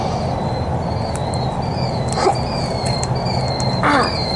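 Outdoor evening ambience: a small animal chirping, short high down-sloping notes repeating about twice a second, over a low steady hum. Two short sharp sounds come about two and a half and four seconds in.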